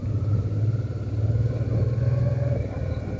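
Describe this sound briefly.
Honda XRV750 Africa Twin's 750 cc V-twin engine running as the motorcycle rides along, its note swelling several times as the throttle opens.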